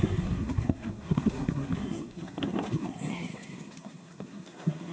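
Footsteps on mud and loose stones with wind rumbling on the microphone; the rumble eases off after about three seconds.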